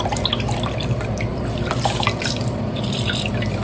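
Lemon juice dripping and trickling from a handheld lemon squeezer into a small bowl of liquid, in small irregular drips.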